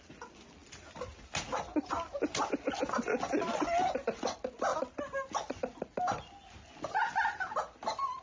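Women laughing loudly in quick bursts, over sharp slaps and clacks of a broom swatting at the ground.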